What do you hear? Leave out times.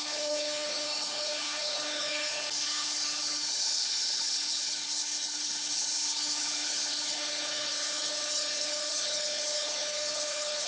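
CNC router spindle running with a steady high whine while its bit cuts into a wooden panel, with a continuous cutting hiss that swells and eases as the bit moves through the wood.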